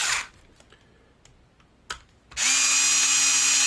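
Cordless electric screwdriver driving small screws into an RC car's suspension parts. Its motor whine winds down about half a second in, a few light clicks follow, and about two and a half seconds in it starts again and runs at a steady pitch.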